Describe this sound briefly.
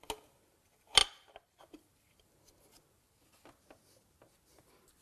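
Hands working with parts and tools.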